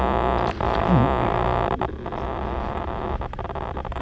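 Rustling, static-like hiss of grass blades and a hand brushing against the camera's microphone as it is set down at ground level. It drops to a quieter hiss about two seconds in, with a few light clicks of handling.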